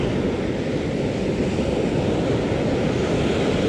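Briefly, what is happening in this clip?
Steady rush of surf breaking on the beach, mixed with wind buffeting the microphone.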